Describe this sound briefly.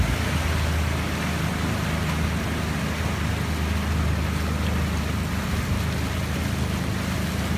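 Outboard motor of a coaching launch running steadily, with water rushing along the hull.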